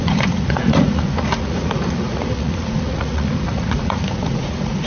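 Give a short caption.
Scattered small clicks and scrapes of tiny screws being handled and turned into the metal memory-bay cover inside a MacBook's battery compartment.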